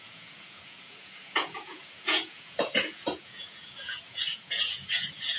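A cooking utensil knocking and scraping against a metal pan that rests on a pot of hot water, as spaghetti is stirred in carbonara sauce. A few separate knocks start about a second in, then quicker clinks and scrapes follow.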